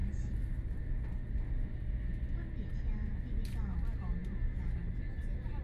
from Banqiao Station to Taoyuan Station, Binaural recordings, Zoom H4n+ Soundman OKM II